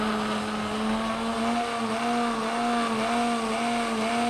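Electric jug blender running at speed, puréeing chopped carrot, cucumber, ginger and apple with a little water into juice. Its motor note rises at the very start, then holds steady with a slight waver.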